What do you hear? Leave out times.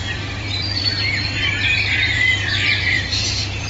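Small garden birds chirping and twittering, many short overlapping calls.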